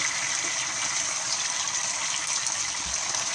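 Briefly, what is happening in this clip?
Chicken wings sizzling and bubbling in a pan as they cook in their own juices: a steady hiss with fine crackling.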